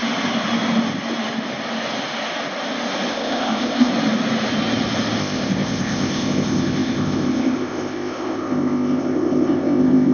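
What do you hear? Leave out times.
Jet airliner's engines running, with a steady high whine over a broad rush, growing gradually louder as the aircraft comes nearer.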